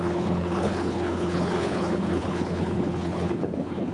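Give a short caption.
Steady hum of a motorboat engine under wind buffeting the microphone and the wash of open water.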